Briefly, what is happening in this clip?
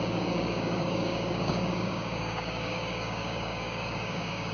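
2013 Subaru Outback's engine idling, heard from inside the cabin as a steady low hum.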